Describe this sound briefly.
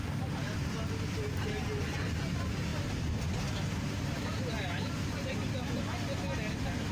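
Engine and road rumble of a moving road vehicle, heard from inside the cabin.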